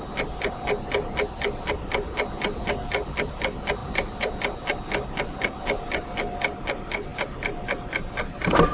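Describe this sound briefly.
Big mechanical stopwatch: one loud click as its button starts it.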